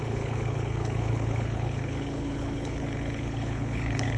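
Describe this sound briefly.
Spin dryer of a Kuppet 26 lb portable washing machine spinning a load of towels.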